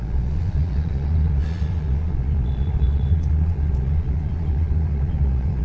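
Steady low rumble inside the cabin of a Maruti Suzuki Ignis creeping through traffic: its 1.2-litre four-cylinder petrol engine and road noise heard from inside the car.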